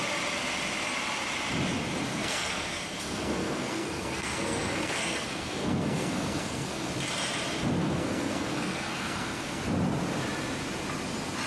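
Electric demolition hammer chipping concrete off a pile head down to its rebar: a loud, dense, continuous clatter with a heavier low thump about every two seconds.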